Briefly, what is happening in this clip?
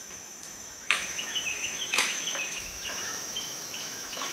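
Tropical forest ambience.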